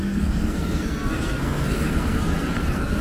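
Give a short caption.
Steady street traffic noise: city buses and cars running along the road, a continuous low rumble with faint engine hum.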